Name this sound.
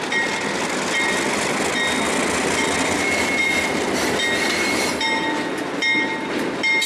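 train wheels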